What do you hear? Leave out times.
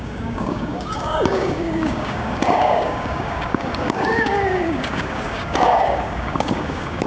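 Tennis rally on a clay court.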